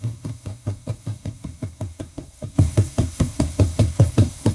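Light, quick tapping, about five taps a second, made as test background noise for a microphone noise gate set at −36 dB. The taps grow louder about three seconds in, with a faint hiss alongside.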